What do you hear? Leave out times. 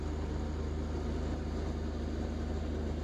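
A 1959 steel trawler's engine running steadily underway, a constant low drone with a steady hiss of water passing the hull.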